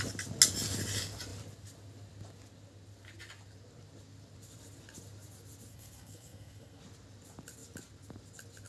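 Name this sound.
mortar and pestle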